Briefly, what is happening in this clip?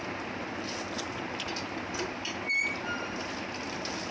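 Chewing and wet mouth smacks of someone eating a chicken leg piece with her hands.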